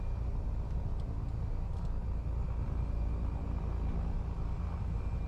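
A 1981 Piper Turbo Arrow IV's turbocharged Continental six-cylinder engine and propeller running steadily at low taxi power, a low drone heard from inside the cockpit.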